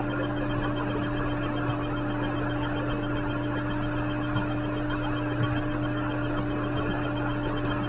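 Steady low electrical hum over faint hiss, with a few faint soft ticks.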